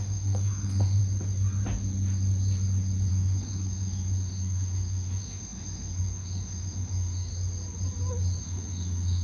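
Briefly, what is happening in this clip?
Insects singing in a steady high-pitched trill over a constant low hum.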